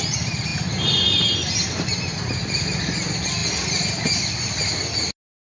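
Small birds chirping in a garden, with a short rapid trill about half a second in, over a steady low background hum; the sound cuts off abruptly to silence near the end.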